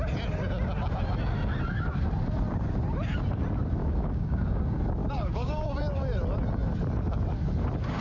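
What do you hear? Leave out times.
Steel roller coaster on-ride: the train rumbling loudly along the track with wind rushing over the microphone.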